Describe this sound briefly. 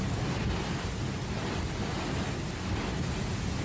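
Heavy rainstorm.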